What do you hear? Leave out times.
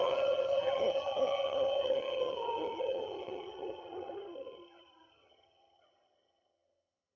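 Ambient passage of an atmospheric black metal recording. Many short wavering calls rise and fall in pitch over steady held high tones.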